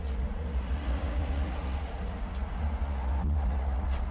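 Car interior noise while driving in traffic: a steady low engine and road rumble with a faint constant hum.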